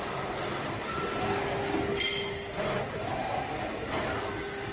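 CHAOXU CNC gantry cutting machine running, its axes moving with a steady mechanical noise and a mid-pitched whine that starts and stops twice. There is a short high-pitched chirp about two seconds in.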